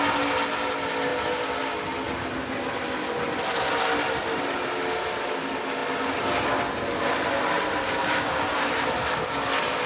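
Steady engine noise with a held whine over a continuous rumble.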